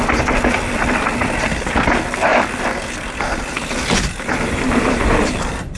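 Downhill mountain bike running fast over a dry dirt trail: tyre noise and a continuous rumble with frequent rattles and knocks from the bike over roots and bumps, one sharper knock about three and a half seconds in.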